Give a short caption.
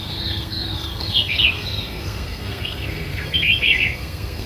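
Birds chirping.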